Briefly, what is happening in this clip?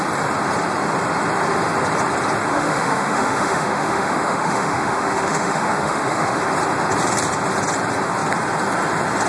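Steady road and engine noise inside a bus cabin moving at highway speed.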